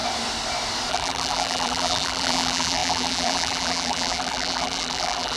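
E233-series electric commuter train passing close by at speed: a steady loud hiss of wheels on rails and rushing air, with a low steady hum under it. A level-crossing warning bell rings in a repeating pattern through it.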